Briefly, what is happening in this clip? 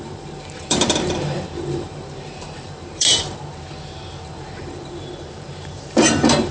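Metal spoon knocking and scraping against a steel kadai as cooked cluster beans are stirred, in a few separate clanks.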